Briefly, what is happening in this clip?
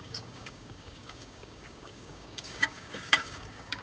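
People eating stir-fried rice noodles quickly: chewing, with many sharp clicks and clinks of utensils against plates scattered throughout.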